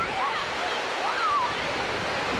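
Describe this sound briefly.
Ocean surf breaking on a beach: a steady rush of whitewater.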